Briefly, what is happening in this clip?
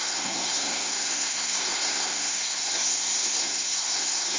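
Steady, loud hiss from a stopped Autocar WXLL / Labrie Automizer garbage truck.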